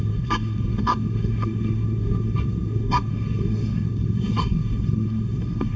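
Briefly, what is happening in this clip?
Nokta Makro Legend metal detector giving many short, irregular beeps as its coil sweeps the grass, over a steady low hum.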